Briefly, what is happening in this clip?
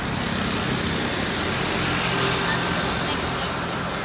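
Road traffic.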